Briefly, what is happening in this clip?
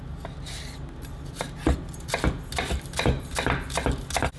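Chef's knife slicing spring onion on a wooden chopping board.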